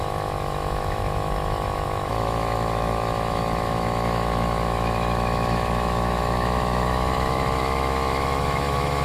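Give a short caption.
The 50cc two-stroke engine of an early-1970s Laverda moped running under way on its first test ride after restoration.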